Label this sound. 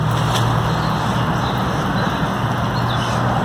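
ambient noise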